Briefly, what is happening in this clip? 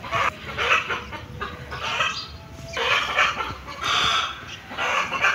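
Chickens clucking.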